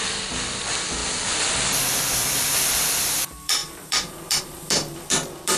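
A steady hiss for about three and a half seconds, then six hand-hammer blows on a glowing Damascus steel billet lying on the anvil, about two and a half a second, as the freshly folded billet is hammered closed.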